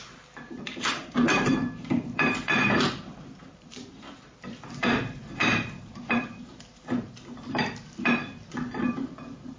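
Short metallic clinks and taps with a slight ring, about fifteen at irregular intervals, as a steel brake caliper, its shim and mounting bolt knock together while being fitted by hand to the front disc brake.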